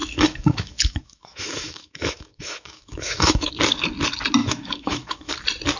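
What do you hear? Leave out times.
Close-miked eating.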